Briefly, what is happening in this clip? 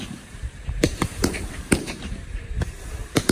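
Fireworks going off: a string of sharp bangs at irregular intervals, about a dozen, several coming in quick pairs, with low rumbling trailing between them.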